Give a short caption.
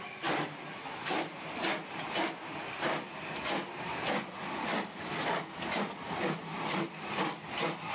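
Steam tank locomotive BR 75 1118 starting away: a steady hiss of steam.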